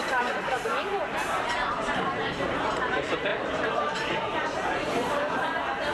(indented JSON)
{
  "title": "Palmas - TO, Brasil - Vernissage de uma exposição",
  "date": "2010-08-01 19:00:00",
  "description": "Sons de uma vernissage realizada em 2010 no Centro de Criatividade - Espaço Cultural de Palmas/Tocantins.",
  "latitude": "-10.20",
  "longitude": "-48.33",
  "altitude": "253",
  "timezone": "America/Araguaina"
}